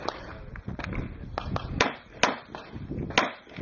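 Handgun shots fired during a practical pistol stage: fainter cracks early on, then four sharp shots in two quick pairs about half a second apart, around two and three and a half seconds in.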